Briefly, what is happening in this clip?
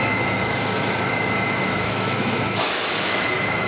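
R68 subway car standing at the platform with its doors open, its equipment running with a steady hum and a thin high whine.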